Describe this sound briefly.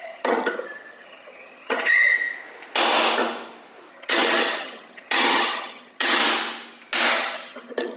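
Mallet strikes on a Lambretta TS1 aluminium engine casing that has just been heated.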